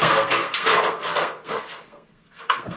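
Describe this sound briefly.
Irregular knocks and clatter of an aluminum stepladder being moved, set up and climbed beside a wooden stud wall.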